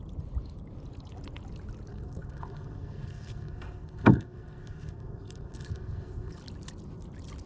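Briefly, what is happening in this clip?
Water movement and small splashes around a Tucktec folding kayak over a steady low rumble.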